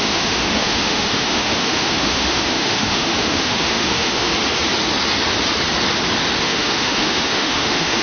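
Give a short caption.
Waterfall pouring down a rock face and splashing into the pool below: a steady, loud rush of falling water.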